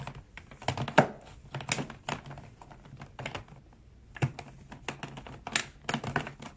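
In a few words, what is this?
handling noise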